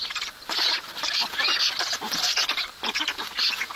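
Black stork nestlings begging to be fed: an irregular string of short, high-pitched calls, about three a second.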